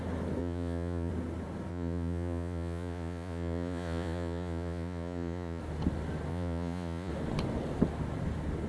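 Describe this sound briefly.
A low, steady engine drone runs under the wash of sea waves and gusts of wind on the microphone.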